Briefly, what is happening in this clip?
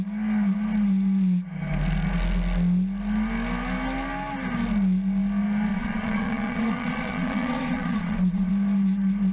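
Peugeot 205 F2012 hillclimb car's engine at high revs, heard from inside the cabin.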